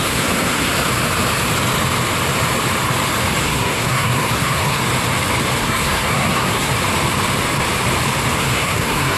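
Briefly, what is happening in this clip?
Small waterfall pouring over rocks close by: a steady rushing of water with no break.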